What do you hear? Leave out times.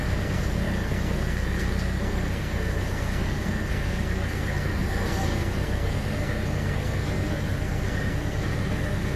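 Steady low hum of saltwater aquarium pumps running, with a constant hiss over it and a faint steady whine.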